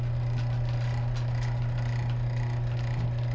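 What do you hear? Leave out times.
A one-third-horsepower electric motor driving a 30-to-1 gear reduction box and a roller chain, opening a roll-off observatory roof.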